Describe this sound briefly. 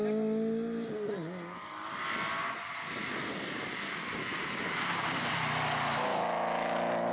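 Rally-sprint cars, BMW 3 Series and a Lada among them, with their engines revving hard and the pitch climbing and dropping again and again through throttle blips and gear changes. Tyres squeal as the cars slide through the corners.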